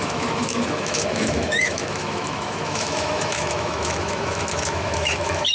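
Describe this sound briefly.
A flock of budgerigars chattering steadily, with a few short, sharp rising chirps standing out.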